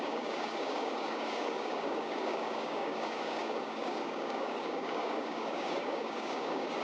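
Steady rushing noise of wind over the microphone and water, with no single event standing out.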